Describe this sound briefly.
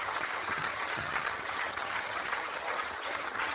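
Theatre audience applauding steadily after the dance ends, a dense even clapping.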